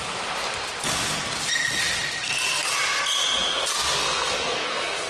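Badminton rally: sharp racket-on-shuttlecock hits about a second in and again near four seconds, with short high squeaks of court shoes on the sports flooring in between.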